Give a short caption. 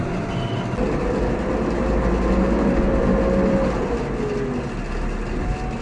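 JCB backhoe loader's diesel engine running steadily, heard from the cab.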